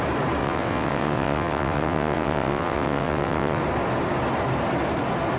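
Steady rush of airflow and jet engine noise heard inside the flight deck of a U.S. Air Force RC-135 in flight. It cuts off abruptly near the end.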